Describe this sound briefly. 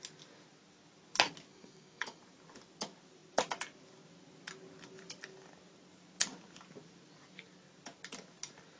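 Irregular sharp metallic clicks and taps of a hand socket driver working the 8mm casing screws on a Honda C90 engine's clutch cover, cracking them loose one by one; the clicks come singly or in quick little runs with pauses between.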